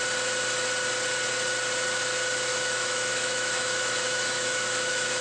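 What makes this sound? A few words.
metal lathe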